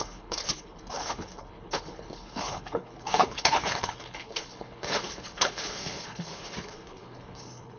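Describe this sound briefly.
Trading-card pack wrappers crinkling and tearing open in the hands.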